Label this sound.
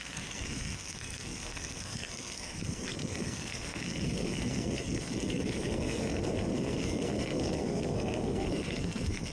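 bicycle tyres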